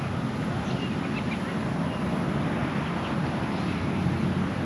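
Steady low outdoor rumble with a few faint bird chirps, several in the first two seconds and one more past the middle.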